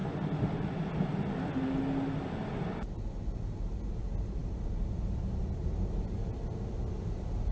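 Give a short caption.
Road and engine noise inside a moving car's cabin.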